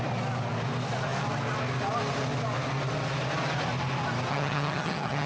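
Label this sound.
car engine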